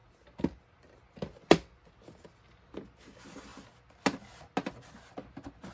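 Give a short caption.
Plastic VHS clamshell case and videocassette being handled: a string of sharp plastic clicks and knocks as the case is set down, opened and the tape lifted out.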